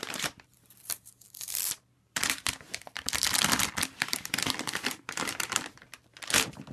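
Clear plastic bag being pulled off a new all-in-one computer and crumpled: crinkling and rustling plastic in irregular bursts, with a short pause about two seconds in.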